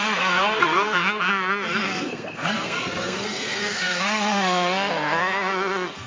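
Dirt bike engine revving hard, its pitch rising and falling again and again as the rider opens and closes the throttle, with a short break about two and a half seconds in. It fades out near the end.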